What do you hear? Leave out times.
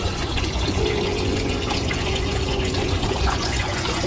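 Water trickling and splashing from a pipe outlet into a small garden pond, a steady rush.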